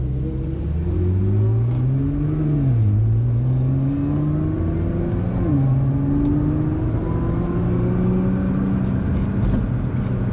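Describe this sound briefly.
Nissan GT-R R35's twin-turbo V6 heard from inside the cabin while driven hard.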